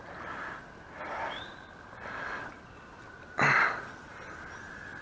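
A man's breathing: soft breaths about a second apart, then one short, loud breath nearly three and a half seconds in.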